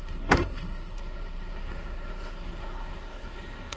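Steady low rumble of road traffic outdoors, with one sharp heavy thump about half a second in and a couple of light clicks near the end.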